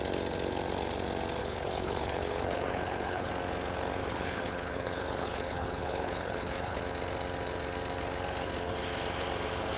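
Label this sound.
airplane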